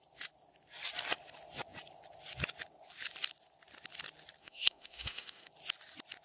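Soft modelling clay being pulled apart and squeezed by hand, giving short crackly tearing and squishing sounds, with scattered sharp clicks; the loudest click comes about four and a half seconds in.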